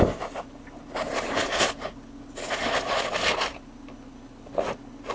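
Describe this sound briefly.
Off-camera handling noises.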